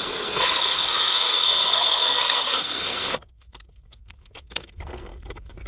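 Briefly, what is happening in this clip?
Power tools working steel: three separate loud stretches of steady machine noise with a high whine, and scattered clicks and handling knocks in the quieter gaps between them.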